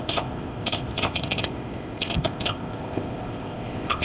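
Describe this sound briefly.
A cooking spoon stirring and scraping a roux that is browning in a stainless steel pot.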